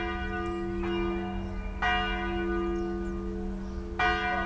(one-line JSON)
{"title": "Trsat, Chathedral, the bell", "date": "2008-05-12 20:00:00", "description": "Bell ringing @ Trsat (Rijeka. HR).", "latitude": "45.33", "longitude": "14.46", "altitude": "132", "timezone": "Europe/Zagreb"}